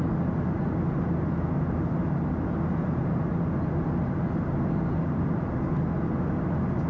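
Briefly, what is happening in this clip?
Steady cabin drone of a Boeing 737-800 in flight, heard at a window seat beside the engine: the CFM56-7B turbofan and rushing air make an even roar with a low hum and no change in level.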